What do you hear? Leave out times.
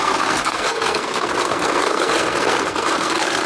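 Little Tikes toy lawn mower's engine sound: a steady motor-like buzz with a fast rattle of clicks, as the toy is pushed and its plastic wheels roll over concrete.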